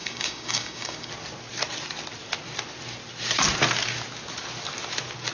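Soft rustling and small clicks of a silk flower being pulled apart by hand, its fabric petals coming off the stem, with one louder, sharper click a little past halfway.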